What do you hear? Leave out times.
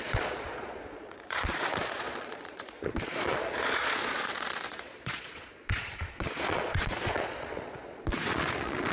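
Consumer 1.4G fireworks firing in rapid, irregular succession: repeated launch thumps and aerial bursts, with a few falling whistles.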